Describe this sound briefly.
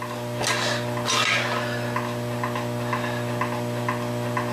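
Lincoln SP-250 MIG welder humming steadily at idle, just after the arc has stopped.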